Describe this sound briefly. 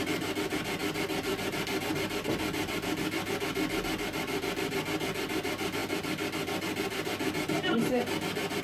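A steady hiss of static with a fast, even flutter.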